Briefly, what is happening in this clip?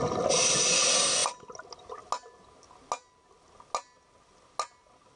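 A scuba diver breathing through a regulator underwater.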